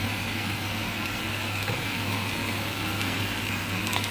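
Pancit canton noodles and vegetables cooking in a wok: a steady soft sizzle, over a constant low hum.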